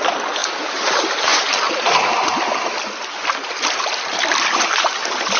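Small waves lapping against a concrete lakeshore: a steady, soft watery wash with a few light clicks.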